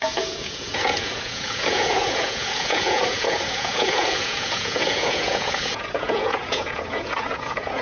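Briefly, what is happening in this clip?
Sugar being tipped from a steel basin into a pot of heating milk, with a ladle stirring it and scraping the pot.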